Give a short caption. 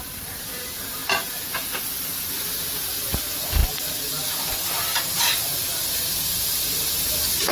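Paneer cubes sizzling in hot oil in a frying pan, the sizzle growing steadily louder as the pan heats. A wooden spatula stirs them, with frequent short scrapes and taps against the pan.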